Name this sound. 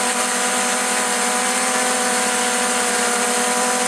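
drone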